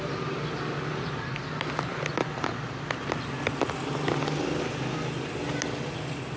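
Outdoor background of steady low hum and noise, typical of street traffic, with a quick run of sharp clicks a couple of seconds in and one more click near the end.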